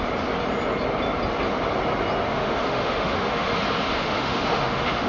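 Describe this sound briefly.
Diesel freight locomotive approaching on a curve, its engine running with a steady rumble.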